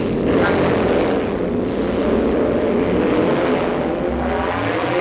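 Loud motorcycle engine noise from the street outside, coming in suddenly and staying loud throughout.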